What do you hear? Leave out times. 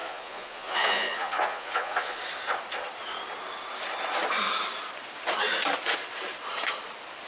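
Chicken wire mesh being bent and folded over by hand: faint, irregular rattles, scrapes and clicks of the wire, with a few sharper ticks now and then.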